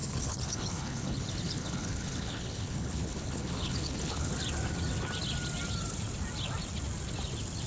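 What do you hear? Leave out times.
Field insects stridulating.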